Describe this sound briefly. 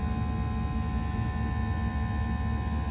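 Boeing 737-800's CFM56-7B turbofan engines at takeoff thrust, heard from inside the cabin over the wing.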